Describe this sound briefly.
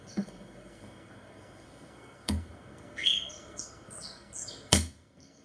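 Small birds chirping in short, repeated high notes throughout, over a few sharp knocks and clicks from a plastic funnel and bottle being handled on a stone counter.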